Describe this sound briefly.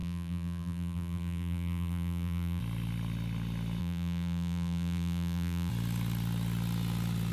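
Mahindra tractor's diesel engine running steadily as it pulls a levelling board across ploughed soil.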